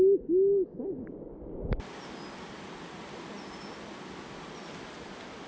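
A dog's low, muffled whining hoots: two drawn-out calls in the first second. About two seconds in, a click, then the steady rush of river water running over rocks.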